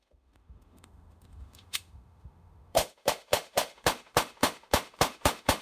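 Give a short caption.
Polymer80 PF940C-framed semi-automatic pistol being fired.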